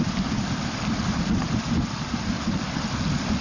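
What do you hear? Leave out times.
Wind buffeting a camera microphone that has no windscreen: a loud, fluttering low rumble under a steady hiss.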